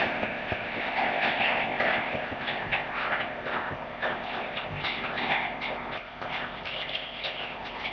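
Balls rolling and rattling along the copper-wire tracks and funnels of a motor-driven rolling ball sculpture: a steady rolling rattle dotted with many small clicks and ticks.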